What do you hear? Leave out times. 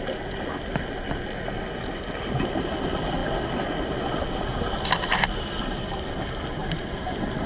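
Underwater sound of a scuba diver breathing through a regulator.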